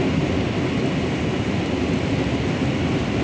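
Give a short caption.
A combine harvester with a corn header running steadily while harvesting dry standing corn: a constant, loud mechanical rumble and clatter from the engine and the header taking in the stalks.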